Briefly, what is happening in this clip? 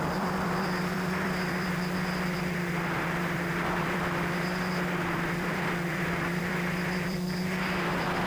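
FPV multirotor drone's electric motors and propellers humming steadily at one pitch.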